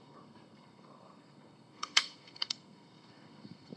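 A few sharp metallic clicks from the disassembled NSG Rapide paintball pistol's exposed mechanism as it is handled: one loud snap about two seconds in, closely followed by two lighter clicks, then a dull thump near the end.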